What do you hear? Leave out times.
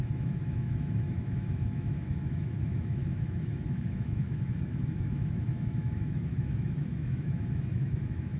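Steady cabin noise of a Boeing 787 Dreamliner climbing after takeoff, heard from a seat over the wing: a deep rumble of engines and airflow.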